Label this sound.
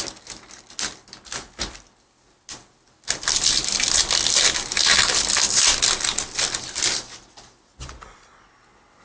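card packaging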